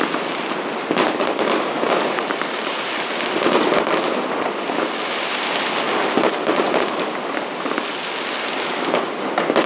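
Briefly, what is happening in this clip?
Fireworks display: a dense, unbroken barrage of bangs over constant crackling.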